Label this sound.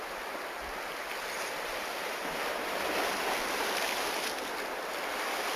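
ocean waves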